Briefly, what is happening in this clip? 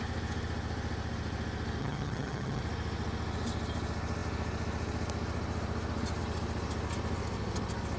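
An engine runs steadily throughout.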